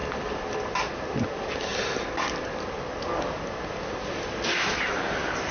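Brown bear moving against a wire-mesh enclosure: a few faint clicks and knocks, with one short, louder rustling burst about four and a half seconds in.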